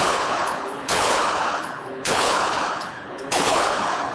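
Sarsilmaz ST9 9mm pistol firing four shots, about one a second. Each sharp report is followed by a long echoing decay in an indoor range.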